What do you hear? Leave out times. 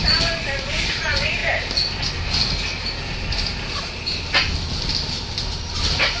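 Indistinct voices over a steady low vehicle rumble, with a few sharp clicks.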